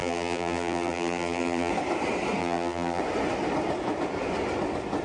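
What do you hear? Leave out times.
A diesel locomotive hauling a rake of coaches passes through the station.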